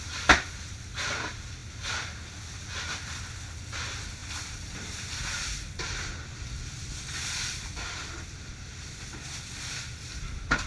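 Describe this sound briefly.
Irregular crunching and scraping of fish and ice being packed in a fishing boat's fish hold, with two sharp knocks, over a steady low hum.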